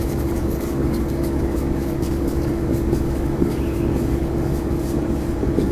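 Marker pen writing on a whiteboard: faint, irregular scratching and squeaking strokes as words are written, over a steady low hum.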